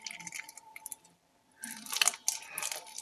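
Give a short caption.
Freshly activated blue slime being squeezed and pulled apart by hand, making soft, irregular crackling and sticky tearing sounds.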